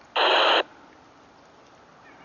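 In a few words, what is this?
bird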